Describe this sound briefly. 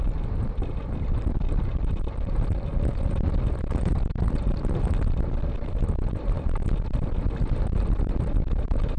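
Heavy wind buffeting on the microphone of a bicycle-ridden action camera at speed.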